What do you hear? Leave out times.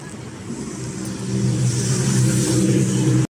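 City street traffic.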